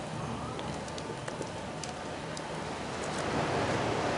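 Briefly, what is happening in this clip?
Pot of mushroom soup boiling over a wood fire.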